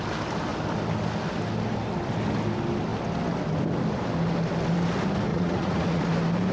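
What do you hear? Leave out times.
Outboard engines of powerboats running through an inlet over surf, with waves and wind.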